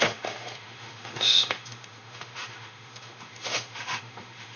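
Frog skin being pulled off the legs with skinning pliers: a few short tearing and rubbing sounds, with a sharp click near the start.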